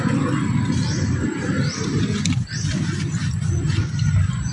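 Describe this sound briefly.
Outdoor woodland ambience.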